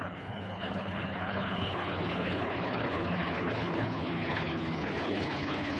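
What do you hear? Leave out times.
F-35A Lightning II jet and propeller-driven warbird fighters flying over in formation.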